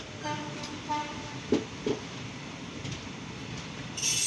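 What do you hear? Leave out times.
Passenger train running, with a steady rumble of coach wheels on the track heard at the open door.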